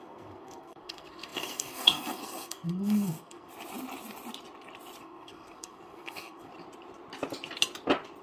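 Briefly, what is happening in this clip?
Eating at a table: chopsticks and tongs clicking against bowls and a metal pan.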